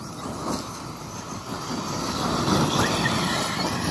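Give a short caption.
Large brushless electric RC trucks driving hard over loose gravel: motor whine rising and falling with the throttle, with tyres spraying and crunching gravel.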